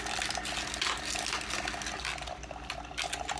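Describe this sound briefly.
Keurig coffee maker brewing, a steady hum with water running, under frequent clinks and clatter of dishes and ice.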